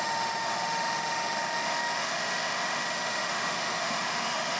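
Kenwood food processor motor running steadily at speed with a constant whine, its blade mixing flour, butter and water into shortcrust pastry dough.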